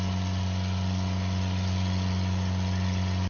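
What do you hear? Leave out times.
Motorboat engine running steadily while under way, a constant low drone.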